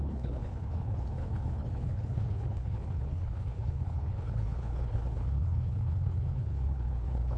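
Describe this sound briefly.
Light aircraft's piston engine and propeller running at low taxi power, heard from inside the cabin as a steady low drone.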